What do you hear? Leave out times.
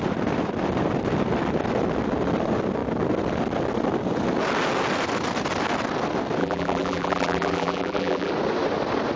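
Small motorboat under way: a steady rush of engine, hull and water, with heavy wind buffeting the microphone and two louder gusts.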